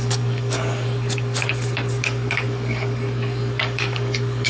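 Shoes tapping on a hard floor in quick, irregular clicks, a child imitating a tap dancer. A steady low hum runs underneath.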